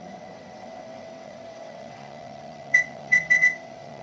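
Electric range's touch control panel beeping four times in quick succession about three seconds in as the oven timer keys are pressed. A steady hum from the range runs underneath.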